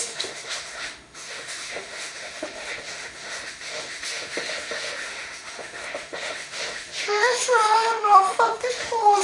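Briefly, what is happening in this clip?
A man's voice in four short phrases. Between and after them comes a continuous scratchy rustle of a utensil and hand mixing a dry almond-flour and sugar paste in a plastic bowl.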